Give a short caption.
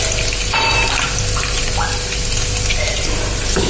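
Battered shrimp-head pakoras deep-frying in hot oil in a kadai, a steady bubbling sizzle.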